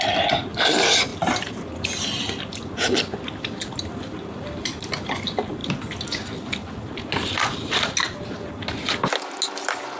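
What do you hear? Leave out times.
Close-miked eating sounds: noodles slurped and food chewed, with chopsticks and a spoon clicking against bowls and a metal ramen pot.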